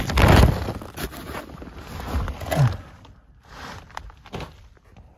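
Rustling, crinkling and scraping of plastic ground sheeting and dirt as a person shifts about on a crawl-space floor. It is loudest about half a second in and dies down to quiet near the end.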